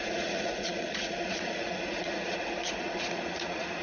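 A tarot deck being shuffled by hand: soft rustling of the cards with a few light clicks, over a steady low room hum.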